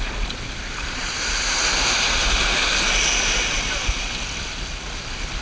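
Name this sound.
surf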